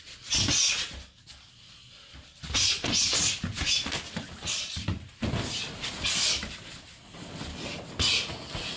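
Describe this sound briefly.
MMA sparring.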